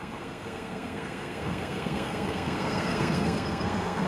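State Railway of Thailand diesel passenger train pulling into the platform, its engine and wheel rumble growing steadily louder as it nears. A thin high squeal comes in briefly around the middle.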